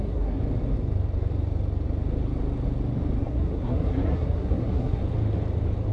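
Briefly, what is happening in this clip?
Motorcycle engine running steadily at low speed, heard from a helmet-mounted camera over a dense rush of noise from the ride on a gravel road.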